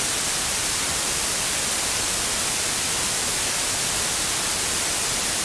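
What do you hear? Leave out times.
Steady, even hiss of static with no other sound standing out.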